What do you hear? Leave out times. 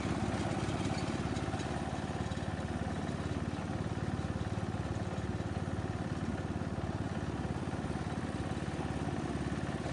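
Petrol engine of a Stiga front-deck ride-on lawn mower running steadily under cutting load.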